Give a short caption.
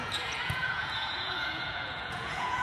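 Volleyball match sounds in a large gym: the ball being hit and bouncing, with players' voices calling out, all echoing in the hall.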